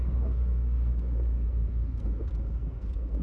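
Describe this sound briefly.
Tofaş Doğan SLX's engine heard from inside the cabin as the car is driven hard.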